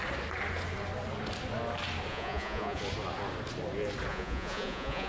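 Indistinct background voices echoing in a large sports hall, with several scattered sharp clicks and taps.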